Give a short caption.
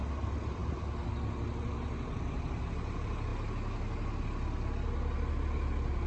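Diesel engine of a 2007 Orion VII transit bus running steadily, a low, even drone.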